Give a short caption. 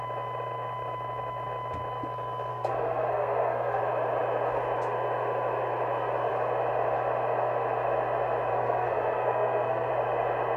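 Harrier CBX FM CB radio's speaker playing a steady test tone from a signal generator, buried in heavy hiss with a low hum underneath.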